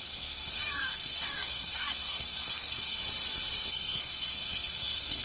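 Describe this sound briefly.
Night insect chorus: a steady high-pitched chirring of crickets.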